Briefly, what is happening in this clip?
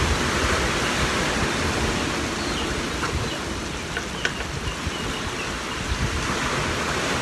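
Thick sweet glutinous rice and jackfruit mixture bubbling and simmering in a wide metal pan, a steady hissing, popping sound.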